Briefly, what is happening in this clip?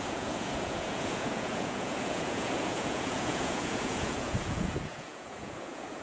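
Sea surf washing onto a pebble shore, mixed with wind buffeting the microphone.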